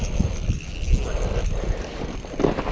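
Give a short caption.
Low rumbling and scuffing, with irregular knocks, from wind and a jacket sleeve rubbing against a body-worn microphone while a spinning rod is handled over an ice-fishing hole.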